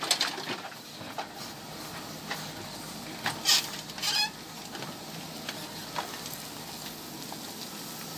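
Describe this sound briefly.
JCB backhoe loader's diesel engine running steadily while the backhoe bucket digs into rocky soil, with repeated sharp knocks and clatters of stones against the steel bucket.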